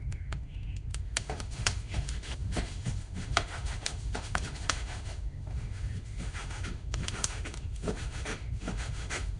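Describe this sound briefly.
Scattered clicks and taps of food and kitchen things being handled over a steady low hum.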